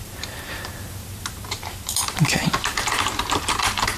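Typing on a computer keyboard. A few scattered, faint keystrokes are followed by quick, continuous typing from about two seconds in.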